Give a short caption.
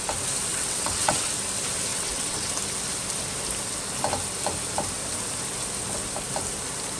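Sliced onions and ginger-garlic paste sizzling in oil in a non-stick kadai, a steady frying hiss as they are sautéed to cook off the raw garlic. A silicone spatula stirring through them gives a scatter of light taps and scrapes.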